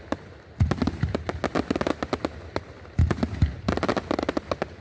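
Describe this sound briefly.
Aerial firework shells bursting in a steady barrage.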